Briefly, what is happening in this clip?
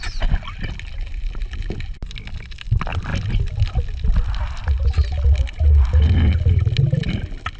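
Water gurgling and bubbling around a camera held underwater, with scattered clicks and knocks.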